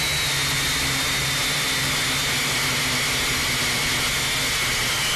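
Syma X5UC quadcopter's small brushed motors and propellers whining steadily in flight, loud and close as picked up by the camera strapped to its body, over a hiss of rushing air. The whine sags a little in pitch near the end.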